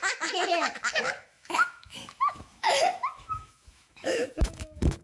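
A small child giggling: a quick run of laughter, then short separate squeals and gasps. Two sharp clicks come near the end.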